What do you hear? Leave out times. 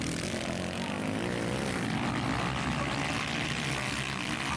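Motocross dirt bikes racing on a dirt track, engines revving up and down with the pitch rising and falling as the riders work the throttle through the turns.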